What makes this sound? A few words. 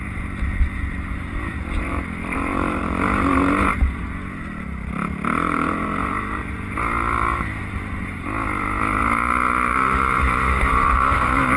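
dirt bike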